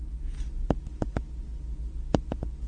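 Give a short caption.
Fingers tapping on a shrink-wrapped 3D wooden puzzle kit.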